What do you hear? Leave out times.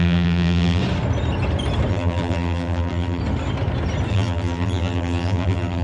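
Tracked armoured vehicle's engine running with a steady low drone.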